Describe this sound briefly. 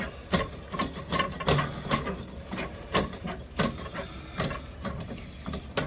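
Back of a wooden spoon pressing and scraping soft cooked onions through a stainless-steel wire-mesh sieve over a saucepan.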